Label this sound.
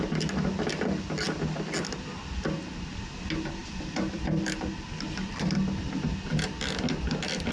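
ratchet wrench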